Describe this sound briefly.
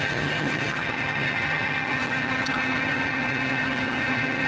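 Small electric display turntable turning a figure, its motor running with a steady hum and a couple of faint ticks.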